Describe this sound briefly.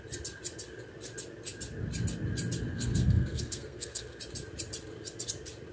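Grooming scissors snipping through a standard poodle's long coat in runs of quick, crisp cuts, tipping the ends of the long hair.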